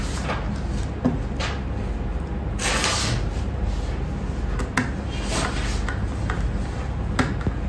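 Small clicks and scrapes of a screwdriver and a wire being worked into the screw terminal of a plastic smart-switch module, with a short rustle about two and a half seconds in as the wire is pushed home, over a steady low background hum.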